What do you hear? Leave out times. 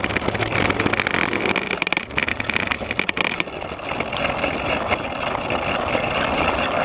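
Front wheel of a big wheel tricycle rolling over brick pavers.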